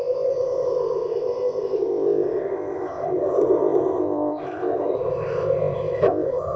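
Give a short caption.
Several wolves howling together: long overlapping howls that slide up and down in pitch, over a low steady hum.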